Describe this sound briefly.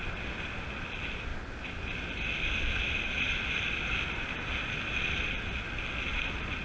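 Steady whirring hiss of a road bike in motion: tyres running on tarmac and wind on the microphone, with a low rumble underneath.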